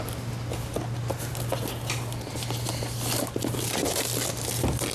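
Clear plastic shrink wrap being torn and crinkled off a new iPad box, in scattered short rustles and clicks that are busiest about three to four seconds in.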